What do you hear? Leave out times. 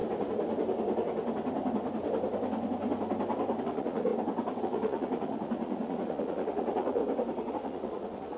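Steam-hauled train pulling away, hauled by Stanier Princess Coronation Class 4-6-2 No. 46233 'Duchess of Sutherland': a steady rumble of coach wheels on the rails and the working locomotive, fading slowly as the train recedes.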